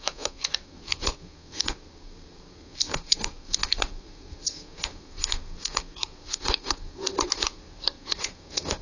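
Stylus tapping and clicking against a tablet surface as words are handwritten: faint, sharp, irregular clicks, a few a second, with a short pause about one and a half seconds in.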